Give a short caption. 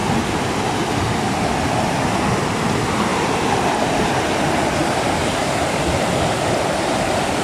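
Swollen, muddy river rushing fast over rocks and boulders: a steady rush of water.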